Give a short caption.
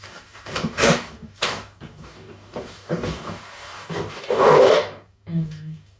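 Intermittent rustling, scraping and wooden knocks from paper and wood being handled at the firebox of a brick heating stove.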